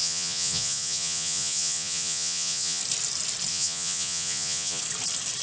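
Tap water running steadily from a faucet into a deep utility sink, filling it with clear water for a rinse.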